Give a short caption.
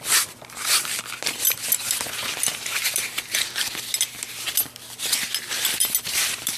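Belt buckle being handled and fastened: irregular clusters of sharp metal clicks and clinks from the buckle, with rustling of the belt strap between them.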